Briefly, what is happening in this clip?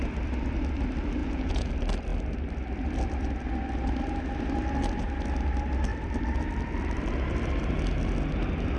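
Electric mountainboard riding fast on asphalt: a steady rumble and rush of the pneumatic tyres and air at speed.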